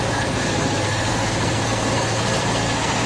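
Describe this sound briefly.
A fishing boat's engine running steadily, heard on board as a constant low hum with a rushing noise of wind and sea over it.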